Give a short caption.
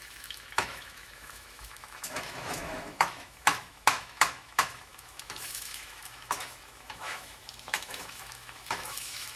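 Red slotted spatula scraping and tapping against a small nonstick frying pan while scrambled eggs cook underneath with a faint frying hiss.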